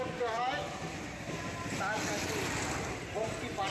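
People's voices in short snatches of talk over a steady low background rumble.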